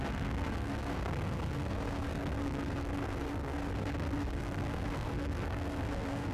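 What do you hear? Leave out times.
2021 Kawasaki Ninja 400's parallel-twin engine running at a steady cruise, its note held nearly constant under heavy wind rumble on the microphone.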